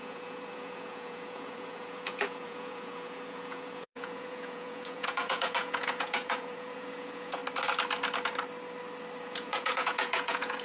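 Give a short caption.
Rizum Z15 mechanical keyboard with clicky blue switches being typed on: a couple of single keystrokes.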